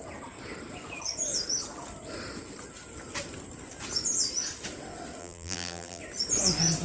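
A bird calling a short, high phrase three times, about every two and a half seconds, over a steady high-pitched insect drone.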